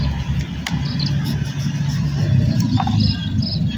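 Kitchen knife shaving the thick skin off a chokanan mango, heard faintly over a steady low hum, with a sharp click about a second in and faint high bird-like chirps.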